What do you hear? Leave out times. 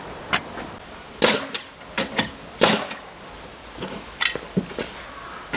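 Pneumatic framing nailer firing nails into a timber wall frame.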